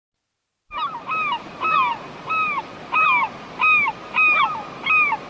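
A bird calling over and over, starting about half a second in. Each call is a short note that rises and then falls, at about two calls a second.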